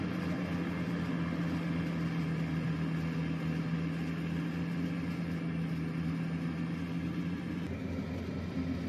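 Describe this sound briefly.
Yanmar YH 850 rice combine harvester running while it harvests: a steady diesel engine drone together with the threshing machinery, slowly fading as the machine moves away.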